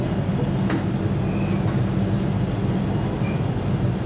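A steady low mechanical drone, with one sharp metallic clink about a second in.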